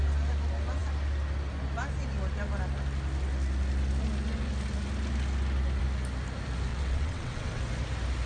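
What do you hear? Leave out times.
Street traffic: a steady low rumble of vehicle engines.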